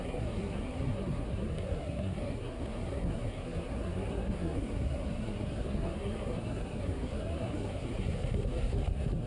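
Wind buffeting the microphone of a camera carried by a paraglider in flight: a steady low rumble that turns gustier near the end.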